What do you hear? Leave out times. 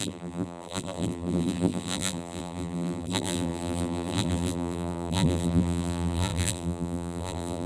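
Long-handled Qualcast edging shears cutting a lawn edge.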